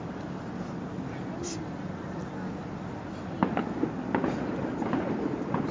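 Kettlebell lifters breathing in short hissing exhales over a steady outdoor background hum. A few brief sharp knocks and grunt-like sounds come in the second half.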